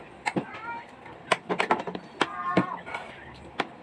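Spoon and metal bowl clinking against plates during a meal, a string of sharp clinks at irregular intervals. Two short high-pitched calls come between them, one rising about a second in and another near three seconds.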